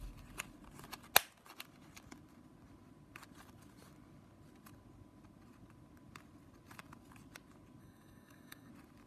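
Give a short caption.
Stiff plastic strapping band being bent and tucked under the woven strips by hand: quiet, irregular clicks, ticks and scrapes of plastic on plastic.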